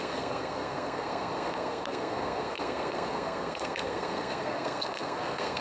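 A pickup truck's engine running steadily just outside, heard as an even low rumble, with a few light, sharp clicks over it.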